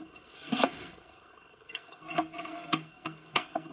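A screwdriver turning in the cam-lock fittings of an IKEA Kallax shelf unit's particleboard panels, making a series of sharp clicks and knocks. The loudest comes a little under a second in, and a cluster follows in the second half.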